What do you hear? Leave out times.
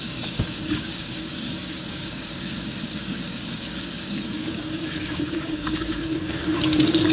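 Kitchen tap running into a stainless steel sink.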